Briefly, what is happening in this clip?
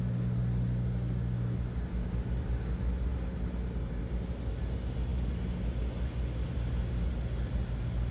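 Slow-moving freight train rolling past, refrigerated boxcars going by on the rails.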